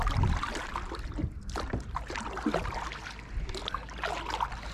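Kayak paddle strokes dipping and pulling through calm water, with splashing and water trickling off the blades, over a low rumble.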